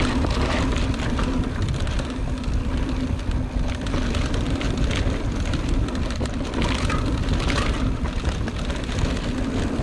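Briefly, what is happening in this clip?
Mountain bike rolling fast along a dirt singletrack: a steady run of tyre noise on dirt and leaves, with frequent small clicks and rattles from the bike over roots and rocks, and wind rumbling on the camera microphone.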